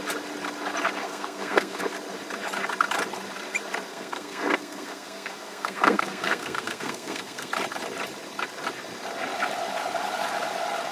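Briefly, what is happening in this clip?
Electric limited express train running, heard in fast playback: a dense rattle of rapid clicks with a steady whine under it, swelling louder a few times.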